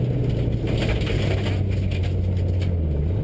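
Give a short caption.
Subaru rally car's flat-four engine heard from inside the cabin, its note sinking gradually as the car slows.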